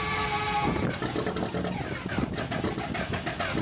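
Engine revving, its pitch falling sharply at the start and then sweeping up and down again and again.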